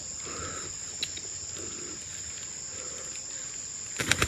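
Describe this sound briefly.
Dry pine needles and twigs rustling and crackling under hands and knees on the forest floor, in two short spells.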